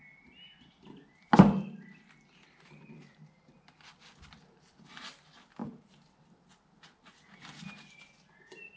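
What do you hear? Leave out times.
Handling sounds of fitting a seal ring onto a BMW N52 camshaft's end journal with a pick: faint scattered clicks, scrapes and rustles of metal and gloved hands.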